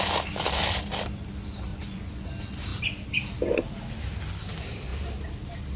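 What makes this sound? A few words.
handling noise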